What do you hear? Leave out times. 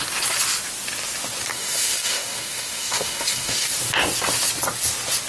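Pages of a large hardcover art book being flicked through and smoothed flat by hand: soft paper swishes and rustles with a few sharp page flicks.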